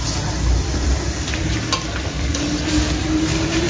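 Vegetables, bean sprouts and chicken sizzling in a pan as they are stir-fried, with a few light clicks of the stirring utensil. A faint steady hum comes in a little past the middle.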